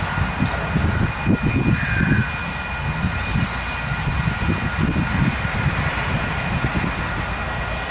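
Wind buffeting the microphone over the low rumble of a freight train hauled by DC and DXC class diesel-electric locomotives, still some way off and approaching.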